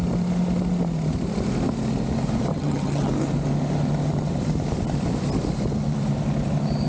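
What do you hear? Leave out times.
Motorcycle engine running while riding.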